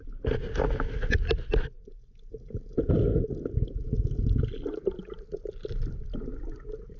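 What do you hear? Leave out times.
Muffled underwater gurgling and water movement heard through an underwater camera.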